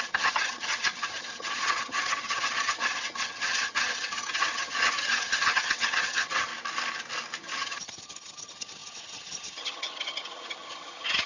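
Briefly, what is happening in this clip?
Cardboard jigsaw puzzle pieces being broken apart and tumbled together.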